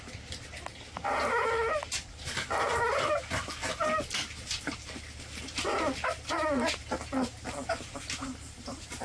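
Young Pitsky–Corgi cross puppies whimpering and squeaking in short bouts, with a longer wavering whine about five and a half to six and a half seconds in.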